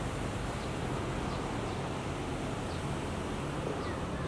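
Steady rushing background noise, strongest in the low range, with a few faint short high sounds scattered through it.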